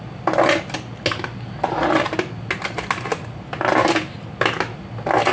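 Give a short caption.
A steel spoon stirring a metal saucepan of kheer, in about seven irregular scraping, crunching strokes. The crunch is the 'kar kar' of caramel setting hard in the cool milk and grating against the spoon and pan.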